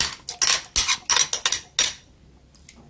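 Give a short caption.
Kitchen utensils and containers clinking and tapping at a stainless steel pot as spices, split peas and dried limes go into a stew broth.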